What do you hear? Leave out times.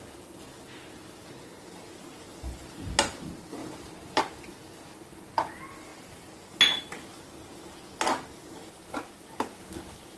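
A spoon stirring a thick coconut-and-jaggery filling in a non-stick pan, with about ten sharp, irregularly spaced clinks of the spoon against the pan over a faint sizzle from the pan on the heat.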